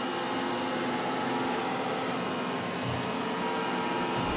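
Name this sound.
robot vacuum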